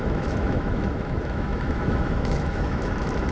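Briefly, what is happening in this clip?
Wind buffeting the microphone of a camera on a road bike descending at speed, a loud steady roar mixed with the rush of tyres on asphalt. A faint steady whine runs under it.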